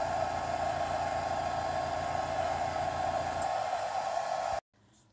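Handheld hair dryer blowing steadily on a freshly airbrushed fishing lure, drying the wet coat of paint so the next coat can go on. Its low hum drops out about three and a half seconds in, and the airflow cuts off abruptly about a second later.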